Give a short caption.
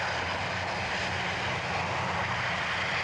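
The two turboprop engines of a CASA C-295M military transport running at taxi power: a steady propeller drone with a hum of low tones and a rushing hiss.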